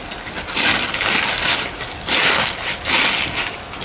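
Clear plastic blister packaging crackling in about four short bursts as it is pressed and popped open.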